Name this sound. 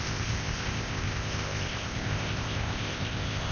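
fountain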